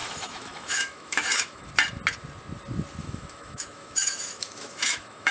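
Small crushed stone (#9 stone) scraped and pushed around by hand on a gravel bed: a series of short gritty scrapes.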